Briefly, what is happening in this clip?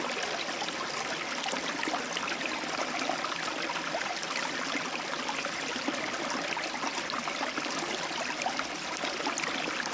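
Steady rushing and trickling of flowing water, like a stream or brook, even and unchanging throughout.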